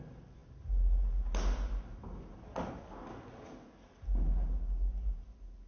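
Two heavy, booming thuds about three seconds apart, each lasting about a second, with two sharper knocks between them.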